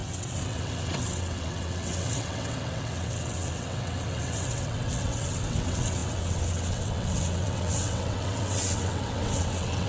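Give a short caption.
New Holland tractor's diesel engine running steadily as it pulls a loaded grain trailer slowly across stubble.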